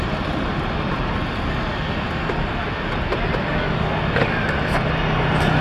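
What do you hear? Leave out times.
Roadside traffic with motorbikes and cars passing, over a steady hiss of chicken sempol skewers frying in a pot of hot oil.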